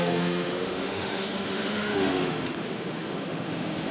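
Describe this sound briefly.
Passing road traffic, mostly motorbikes and cars.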